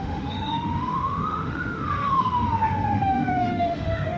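A siren wailing: one slow rise in pitch for about two seconds, then a slow fall.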